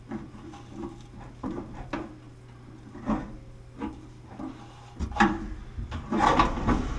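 Knocks, clicks and scrapes of a GE dryer's drum and drive belt being handled inside the cabinet; about two thirds of the way in it turns to louder, continuous rubbing and scraping as the drum is lifted to ease the belt tension.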